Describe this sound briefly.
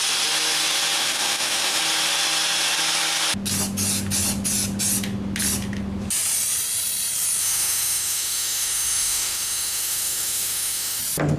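Angle grinder with a flap disc running loud and steady as it grinds down a weld bead on a steel bumper bracket.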